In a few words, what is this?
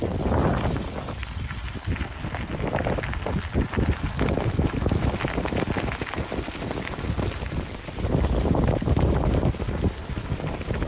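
bicycle tyres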